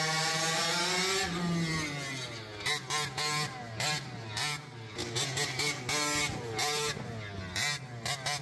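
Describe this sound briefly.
Two-stroke petrol engine of a giant-scale RC monster truck, revving up and down over and over under hard driving. Its pitch rises and falls as the throttle is opened and snapped shut, with many brief drops in the sound.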